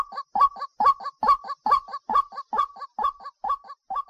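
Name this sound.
waterhen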